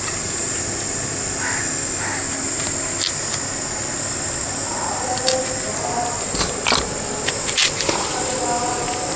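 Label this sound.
insects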